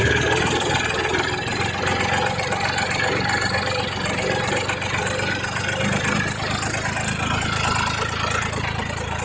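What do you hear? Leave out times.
Massey Ferguson tractor's diesel engine running steadily under load, pulling a potato planter, heard close up from on the tractor.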